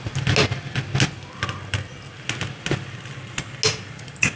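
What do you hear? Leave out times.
Metal spoon stirring thick chutney in a small steel bowl.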